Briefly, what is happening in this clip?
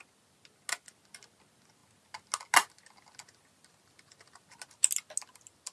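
Sparse light clicks and taps of plastic and metal as a thermostat backplate is handled on a wall-mounted switch frame and its screws are driven with a hand screwdriver.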